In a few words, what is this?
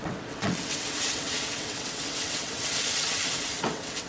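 dishes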